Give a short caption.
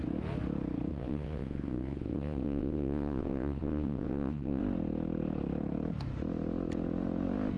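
Enduro dirt bike engine running hard, its pitch rising and falling constantly as it is revved up and down, with scattered knocks and clatter.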